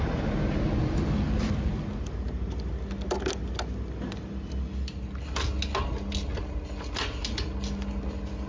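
Sharp metallic clicks and clanks, about six of them spread through, from a TVS motorcycle's kick-start lever and stand being handled as the bike is readied for a kick start, over a steady low rumble.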